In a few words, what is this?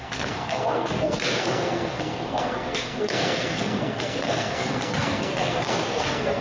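thuds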